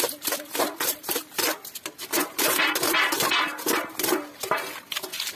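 A metal pan scraping and knocking against gravel and stones as it scoops mud and water from a shallow streambed: a quick, uneven run of clicks and scrapes. In the middle, muddy water splashes out as the pan is tipped, and the scraping dies down near the end.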